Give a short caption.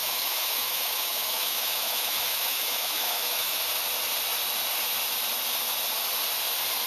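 Parrot AR Drone quadcopter's four rotors whirring steadily as it hovers.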